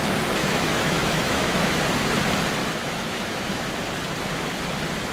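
Steady rush of flowing water over rock, a creek or waterfall running. It drops slightly in level and loses some of its hiss about two and a half seconds in.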